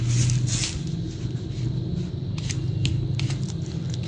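A hand working flour and water together in a plastic bowl to knead dough: soft scratching with a scatter of short, light clicks over a low steady hum.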